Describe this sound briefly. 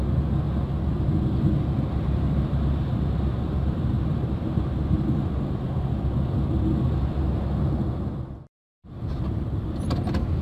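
Steady low engine rumble and road noise heard from inside a vehicle cruising on a highway.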